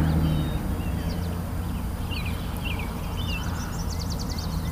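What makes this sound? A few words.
bird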